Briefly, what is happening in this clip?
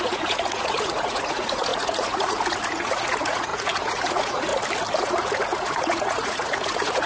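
Water trickling and bubbling steadily, a continuous patter of small splashes and drips.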